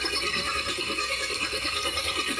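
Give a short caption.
Engine of a 1974 Condor II motorhome idling steadily, heard from inside the cab with the engine cover off and the carburetor open without an air cleaner, giving a rapid, even, rasping pulse. It is running pretty well after a fresh start.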